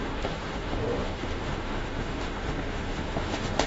Ascolto il tuo cuore, città, I listen to your heart, city, Chapter CXXXII - "Two years after the first soundwalk in the time of COVID19": Soundwalk
"Two years after the first soundwalk in the time of COVID19": Soundwalk
Chapter CLXXXVIII of Ascolto il tuo cuore, città. I listen to your heart, city
Thursday, March 10th, 2022, exactly two years after Chapter I, first soundwalk, during the night of closure by the law of all the public places due to the epidemic of COVID19.
This path is part of a train round trip to Cuneo: I have recorded the walk from my home to Porta Nuova rail station and the start of the train; return is from inside Porta Nuova station back home.
Round trip is the two audio files are joined in a single file separated by a silence of 7 seconds.
first path: beginning at 6:58 a.m. end at 7:19 a.m., duration 20’33”
second path: beginning at 6:41 p.m. end al 6:54 p.m., duration 13’24”
Total duration of recording 34’04”
As binaural recording is suggested headphones listening.
Both paths are associated with synchronized GPS track recorded in the (kmz, kml, gpx) files downloadable here:
first path:
second path: